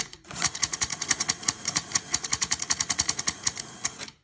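Cordless drill spinning the crankshaft of a Puch ZA50 moped engine with no cylinder fitted, with a fast, even clacking about ten times a second as the loose crankshaft slaps back and forth in the cases. The drill pauses briefly just after the start and stops a little before the end.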